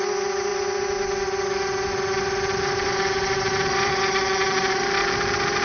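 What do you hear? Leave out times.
FPV quadcopter's electric motors and propellers whining steadily at one pitch, heard from the camera on board, over a steady hiss.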